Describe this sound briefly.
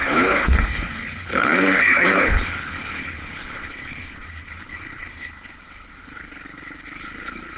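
Dirt bike engine revving up in several surges and easing off between them as the bike is ridden over a bumpy dirt track, with knocks and rattles from the bike over the bumps.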